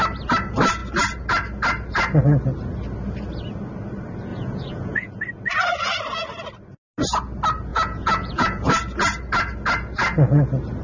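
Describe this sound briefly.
Domestic turkey toms gobbling.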